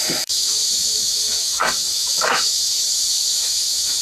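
Insects chirring steadily and high-pitched, with two short sharp sounds about two seconds in, under a second apart.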